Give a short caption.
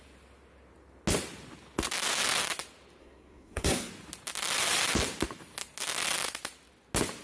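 136-shot firework cake firing in rapid succession: sharp reports from the shots and bursts, alternating with longer crackling bursts.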